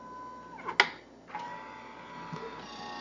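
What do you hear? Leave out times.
Cup-type coffee vending machine's mechanism running.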